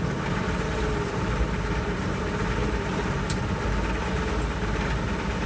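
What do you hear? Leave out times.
Truck engine running steadily at low speed as the truck creeps over a rough dirt field, heard from the cab, with a few light knocks from the vehicle.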